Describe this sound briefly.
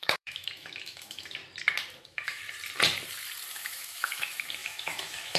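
Marinated stingray pieces sizzling as they are laid one by one into hot coconut oil in a frying pan.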